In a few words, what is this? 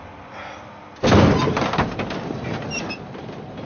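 van door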